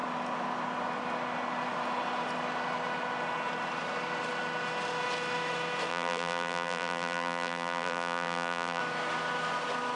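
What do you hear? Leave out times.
Claas Jaguar 970 self-propelled forage harvester running under load, chopping standing maize with an Orbis rotary header.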